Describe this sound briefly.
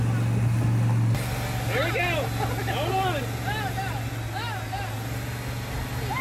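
Ford 460 big-block V8 in an Econoline van running and revving under load as the van tries to pull in gear through its C6 automatic transmission, whose internal clutches are suspected to be slipping. The engine note rises and falls.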